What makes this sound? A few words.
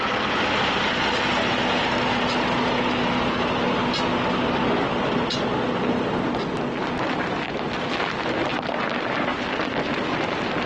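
truck engine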